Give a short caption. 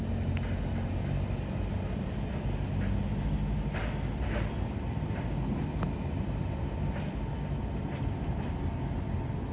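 Steady low engine rumble from unseen equipment.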